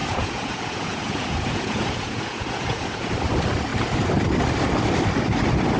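Heavy monsoon rain falling in a steady hiss, with wind gusting onto the microphone in louder low rumbles from about two-thirds of the way through.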